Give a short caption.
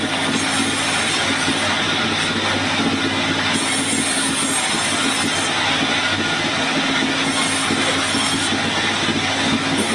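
Vertical band saw running and sawing through a log, a steady machine noise with a high hiss that comes and goes several times as the wood is fed through the blade.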